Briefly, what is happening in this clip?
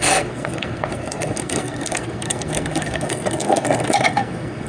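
Small screws being turned out of the back plate of a BrightSign HD224 media player with a precision screwdriver: irregular scratchy clicks of the bit working in the screw heads.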